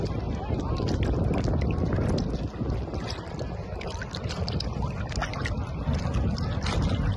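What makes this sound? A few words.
wind and water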